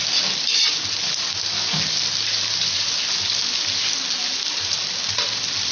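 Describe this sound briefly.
Sliced red onions and garlic sizzling in hot oil in a metal wok, with a steady hiss. A metal spatula scrapes and clicks irregularly against the pan as they are stirred.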